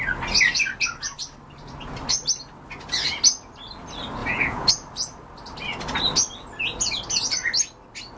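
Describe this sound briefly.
Caged finches chirping and twittering: short, fast, high-pitched trills repeated again and again.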